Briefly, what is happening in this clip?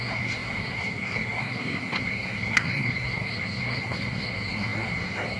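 Crickets trilling in a steady, unbroken night chorus, with a few short clicks and crunches as crispy fried frog is eaten.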